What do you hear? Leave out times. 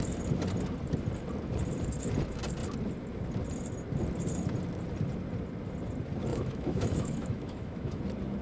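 Interior sound of a Mitsubishi Pajero Mini kei 4x4 driving slowly over a rutted, snow-covered dirt road: a steady low engine and tyre rumble.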